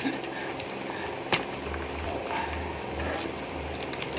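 Plastic shrink-wrap being peeled and pulled off a cardboard box: faint crinkling with a sharp click about one and a half seconds in. A low pulsing hum sits underneath from about two seconds in.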